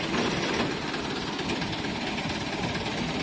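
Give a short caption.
Truck engine running steadily.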